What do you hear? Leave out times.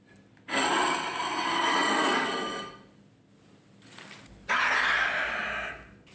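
A plate scraping and ringing against a slate board as a ribeye steak is slid off it. There are two loud bursts.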